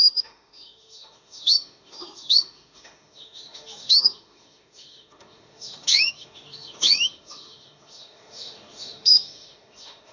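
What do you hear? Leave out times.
Female canary giving its mating call.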